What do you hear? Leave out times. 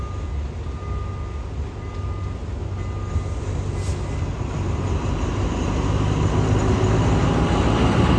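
A level-crossing warning signal beeps in an even two-tone pulse.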